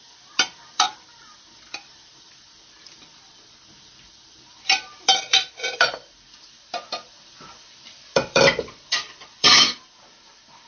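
Kitchen utensils and dishes clinking and knocking in irregular bunches: a couple of sharp clinks near the start, a quick run of them in the middle, then a few longer scraping knocks near the end.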